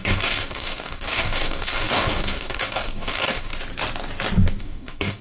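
Foil wrapper of a 2019 Donruss Optic football trading-card pack crinkling as it is pulled open by hand. It makes an irregular crackle that thins out near the end.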